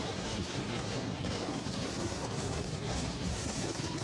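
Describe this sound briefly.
Strong wind buffeting the microphone in a steady low rumble over the continuous wash of heavy storm surf breaking on the beach.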